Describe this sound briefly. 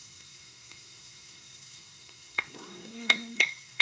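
Minced garlic and onion sizzling in rendered ground-pork fat in a nonstick skillet, stirred with a wooden spoon that clacks against the pan in several short runs of taps. A steady low hum runs underneath.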